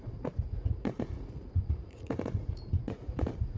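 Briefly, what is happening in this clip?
Fireworks display.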